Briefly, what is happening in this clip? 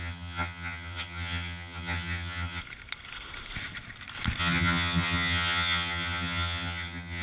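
Skis scraping and hissing over snow on a mogul run, with frequent sharp knocks and clatters as the skis strike the bumps and the poles plant. Picked up by a camera worn by the skier.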